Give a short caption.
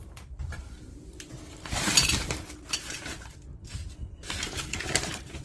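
Rummaging through a pile of old magazines and debris: paper rustling and small things clattering in several short bursts.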